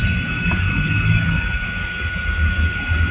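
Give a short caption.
Background noise of the recording during a pause: an uneven low rumble with a faint, steady high whine and light hiss.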